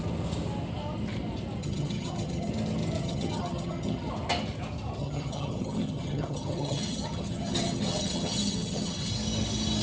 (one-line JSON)
{"title": "Gravesend Marina, UK - Boat Lift at Gravesend Marina", "date": "2021-06-12 17:00:00", "description": "Sailing boat hoist lifting boats from River Thames into Gravesend Sailing Club at low tide.", "latitude": "51.44", "longitude": "0.38", "altitude": "4", "timezone": "Europe/London"}